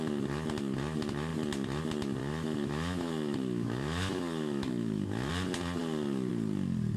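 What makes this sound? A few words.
motorcycle exhaust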